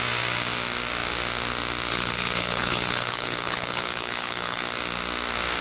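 Steady low electrical hum with a layer of even hiss, unchanging throughout.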